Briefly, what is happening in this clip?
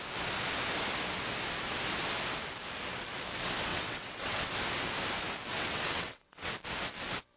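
Loud, even hiss of static from an analog 5.8 GHz FPV video receiver's audio channel, the sound of a weak or lost radio signal.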